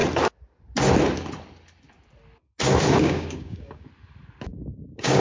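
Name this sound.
rifle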